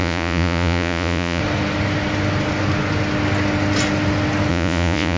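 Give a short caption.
Steady hum of site machinery: a constant mid-pitched tone over a low drone, with a few faint clicks.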